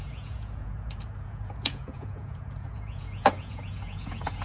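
Two sharp plastic clicks, about a second and a half apart, as taillight bulb sockets on the wiring harness are snapped into place, over a steady low hum.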